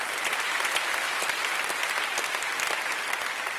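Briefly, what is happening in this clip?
Audience applauding.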